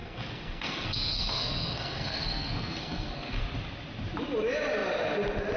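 Badminton rally on a wooden court: a few sharp racket strikes on the shuttlecock and players' shoes on the floor, with a high squeak about half a second in.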